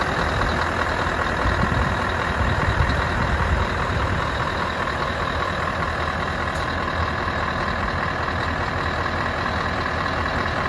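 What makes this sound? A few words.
truck engine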